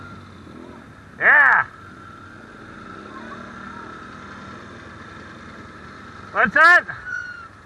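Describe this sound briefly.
Can-Am ATV engine running steadily at low speed under a haze of wind and tyre noise, cut by three short, loud shouts from the riders.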